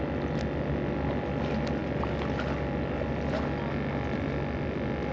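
Steady droning background noise with a faint held hum in it, and a few light ticks scattered through.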